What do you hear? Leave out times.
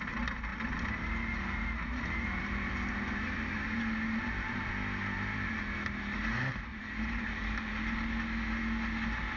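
Resleeved 427ci aluminum LS-based V8 of an Ultra4 off-road race car running hard under racing load, its pitch rising and falling as the throttle and gears change. Heard from a camera mounted on the hood.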